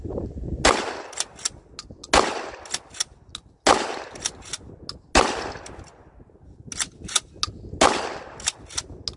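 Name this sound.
shotgun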